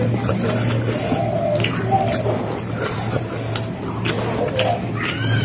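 Close-up eating sounds: chewing with sharp wet mouth clicks and smacks, and the soft squish of rice and chicken curry being mixed by hand.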